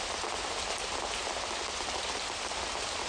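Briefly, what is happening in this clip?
Steady rain: a dense, even patter of many small drops that keeps up without let-up or change.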